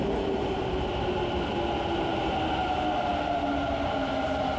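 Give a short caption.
Electric commuter train pulling into an underground station platform: a steady rumble of the train.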